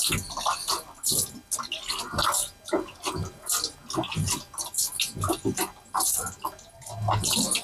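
Water splashing and dripping in short, uneven splashes.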